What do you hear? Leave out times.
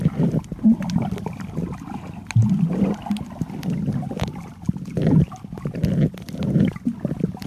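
Muffled underwater sound from a submerged camera.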